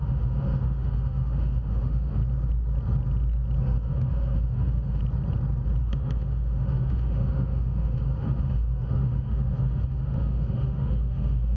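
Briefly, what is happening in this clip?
Steady wind rumble on the microphone of a camera on a road bike riding at racing speed, with road and tyre noise from the bunch of bicycles around it.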